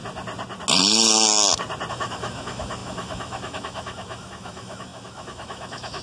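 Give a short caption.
A dog panting rapidly, open-mouthed with its tongue out, right at the microphone.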